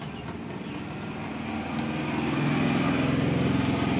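A small engine running with a steady hum, growing louder over the first two seconds and then holding, with a light click about two seconds in.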